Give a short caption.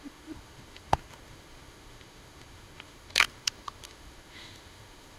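Small splashes of lake water against a camera held at the water's surface: a few irregular sharp splats and clicks.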